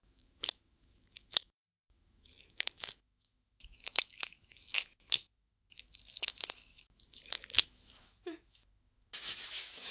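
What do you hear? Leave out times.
Close-miked ASMR treatment sounds: hands working cotton and medicine right at the microphone, with irregular sharp clicks and short crackly rubbing bursts.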